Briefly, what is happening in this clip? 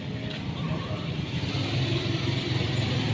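A motor vehicle engine running with a steady low hum, over general street noise.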